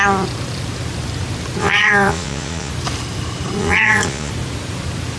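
Domestic cat meowing three times, short meows about two seconds apart.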